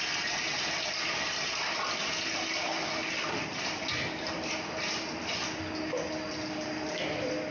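Water running from a kitchen tap into the sink, with a few light knocks from things being washed and handled in the sink.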